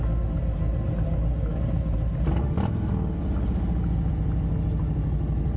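Harley-Davidson V-twin motorcycle engine running steadily, with a brief change in its sound about two and a half seconds in.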